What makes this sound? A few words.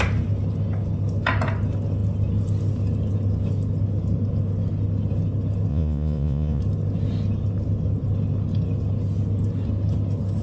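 knife chopping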